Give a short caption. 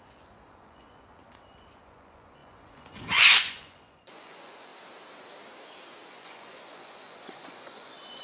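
A steady high-pitched drone with faint short chirps.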